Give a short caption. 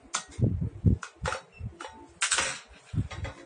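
Hand tools and small metal bike parts clinking as a balance bike is assembled: a wrench and bolts knocking against each other and the hub. Several sharp metallic clinks ring briefly, among softer dull knocks from handling the parts.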